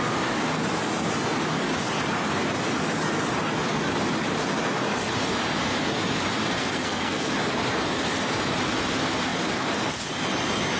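Sawmill machinery running with a steady, dense noise, dipping briefly twice near the end.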